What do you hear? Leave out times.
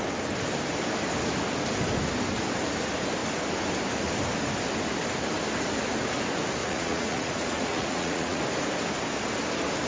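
Steady rain falling.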